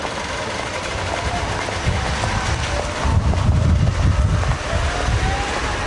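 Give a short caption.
Street traffic going by.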